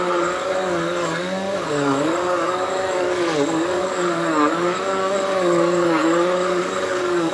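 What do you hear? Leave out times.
Hoover Swivel XL Pet bagless upright vacuum cleaner running on a doormat with a good belt fitted.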